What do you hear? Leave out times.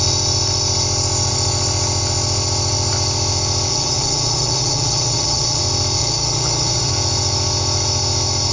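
Compressor nebulizer running steadily through a face mask: an unbroken motor drone with a high hiss of air and mist over it.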